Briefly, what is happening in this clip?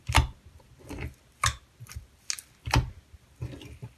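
Fingers poking and squeezing a thick cloud cream slime in a plastic tub, giving irregular sticky clicks and pops.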